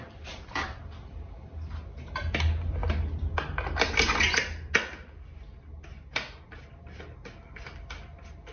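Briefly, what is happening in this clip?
Scattered clicks and knocks of a bicycle front wheel being handled and fitted into the fork dropouts.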